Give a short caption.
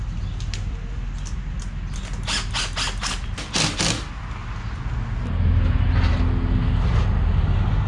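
Hand work on a car's charge piping.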